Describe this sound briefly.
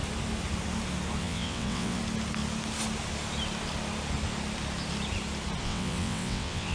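Outdoor ambience: a steady low hum under a noise haze.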